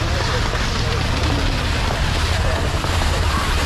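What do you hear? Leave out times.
Steady rush of skis sliding over snow, with wind buffeting the camera microphone as a low rumble.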